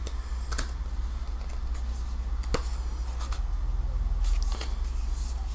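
Pages of a thick paperbound book being leafed through and handled: scattered paper rustles and light taps, the sharpest about two and a half seconds in, over a steady low hum.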